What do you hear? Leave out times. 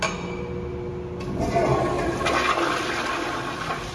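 Toto CT705 flush-valve toilet flushing.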